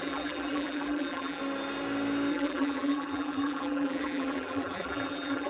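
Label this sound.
vacuum cleaner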